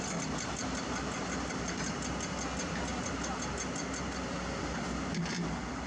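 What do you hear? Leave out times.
Hydraulic breaker on a Hyundai HX210S excavator hammering limestone: a rapid, steady pounding of strikes, with brief pauses, over the excavator's running diesel engine.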